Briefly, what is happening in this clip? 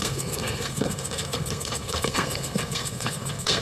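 Salt shaken from a shaker into a cupped hand: a run of quick, irregular ticks and taps.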